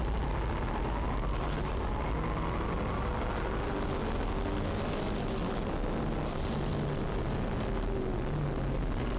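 Car engine running hard on a race circuit, heard from inside the cabin with heavy road and wind noise; the revs climb over a few seconds early on, with a few brief high squeaks near the middle.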